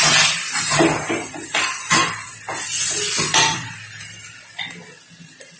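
A plastic spatula stirring and scraping broken wheat as it fries in a nonstick frying pan, in quick repeated strokes. The stirring stops about three and a half seconds in, leaving only faint background noise.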